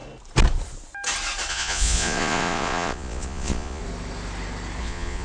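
A car door shuts with a thud, then the Toyota 4Runner's engine cranks and starts about two seconds in and settles into a steady idle.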